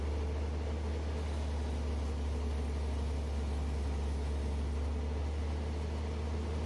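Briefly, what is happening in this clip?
Large band sawmill running steadily with a loud, even low hum.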